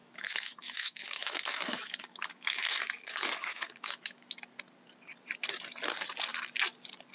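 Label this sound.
foil wrapper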